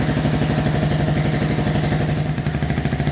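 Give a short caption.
Yamaha YZF R125's single-cylinder four-stroke engine idling steadily through a Turbo Kit carbon GP aftermarket exhaust.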